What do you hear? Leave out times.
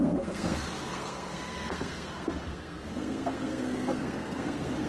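Ford F-350 pickup's engine running under load while its Boss snowplow pushes snow, with the blade scraping along the pavement.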